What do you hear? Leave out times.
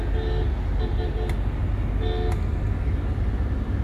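Steady low road and engine rumble inside the cabin of a moving Tata Safari.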